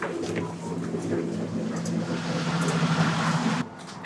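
A steady engine hum, with a rising rush of noise over the last two seconds, cut off suddenly just before the end.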